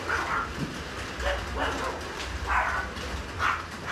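A dog barking in short, separate barks, several times over a few seconds.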